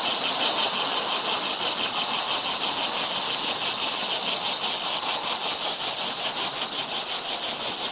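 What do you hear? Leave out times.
Bear cicada (kumazemi, Cryptotympana facialis) singing: a loud, high, rapidly pulsing buzz.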